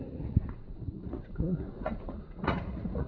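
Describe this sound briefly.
Footsteps and scuffing in an echoing concrete tunnel, with a few sharp knocks.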